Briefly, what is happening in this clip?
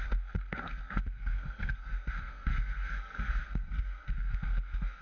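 A sandboard being towed over dune sand.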